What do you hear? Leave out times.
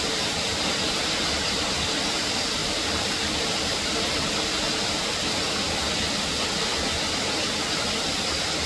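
Steady rushing noise of a waterfall, a loud, even wash of falling water with no breaks.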